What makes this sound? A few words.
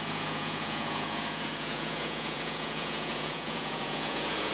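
engine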